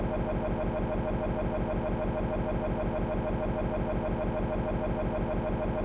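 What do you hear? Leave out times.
A steady, buzzing drone with a fast regular pulse that never changes: a short stuck fragment of audio looping over and over, the sign of a corrupted recording.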